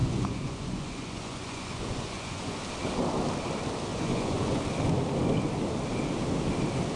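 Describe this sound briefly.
Thunderstorm.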